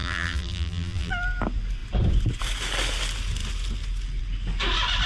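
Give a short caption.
Low steady rumble of road traffic.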